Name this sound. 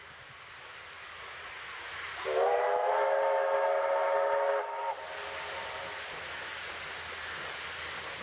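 steam train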